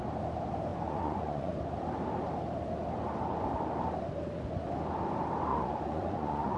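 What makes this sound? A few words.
wind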